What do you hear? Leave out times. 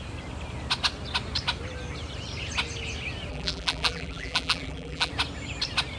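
Birds calling.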